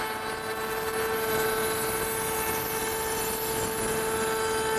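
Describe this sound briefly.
Table saw running as it rips a strip off the edge of a primed shiplap board fed along the fence.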